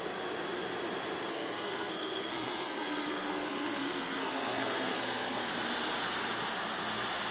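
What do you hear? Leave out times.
Busan Metro Line 1 subway train arriving and slowing along the platform.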